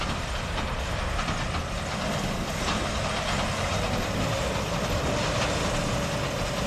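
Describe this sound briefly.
Combine harvester running while harvesting corn, heard from outside the machine: a steady, loud mechanical drone with a faint steady whine.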